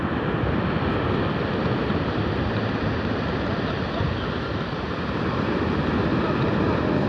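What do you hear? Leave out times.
Steady wind rushing across the microphone over the continuous wash of surf breaking on a beach.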